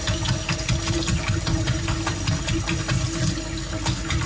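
Kitchen tap running onto a paintbrush in a stainless steel sink, the water splashing and spattering irregularly as the bristles are worked under the stream to rinse out water-based emulsion paint, over a steady low hum.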